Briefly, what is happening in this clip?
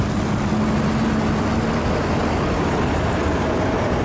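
A large bus's engine droning steadily as it climbs behind and alongside trucks, under a constant rush of road and wind noise from the passing traffic.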